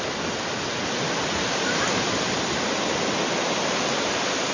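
Ocean surf washing up a sand beach: a steady, even rush of breaking waves.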